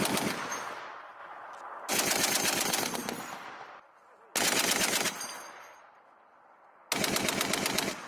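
Browning M2 .50-calibre heavy machine gun firing four short bursts about two and a half seconds apart, each a quick string of heavy shots. Each burst is followed by a long rolling echo that fades away.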